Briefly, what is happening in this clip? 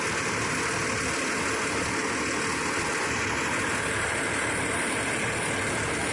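A fire engine's diesel engine idling as a steady noise.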